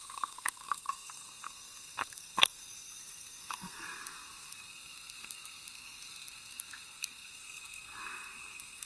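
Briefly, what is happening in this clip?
Underwater sound on a scuba dive: a few bursts of bubbling from a regulator's exhaled air, over a constant scatter of sharp clicks and crackles. One short loud rush late on.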